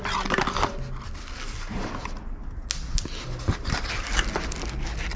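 Cardboard packaging rustling and crinkling as a small box insert is folded open by hand, with plastic wrapping crinkling and a few sharp clicks of the cardboard.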